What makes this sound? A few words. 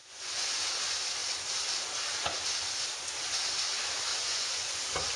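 rainstorm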